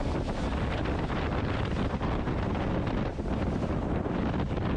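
Wind buffeting the microphone on a boat under way, over a steady rush of engine and water noise.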